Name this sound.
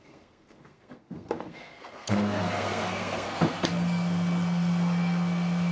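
vacuum cleaner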